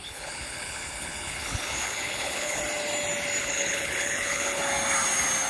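Electric ducted fan of a Freewing T-45 Goshawk RC model jet spooling up, its whine rising over the first two seconds and then holding high over a rush of air, louder near the end, as it powers the takeoff roll.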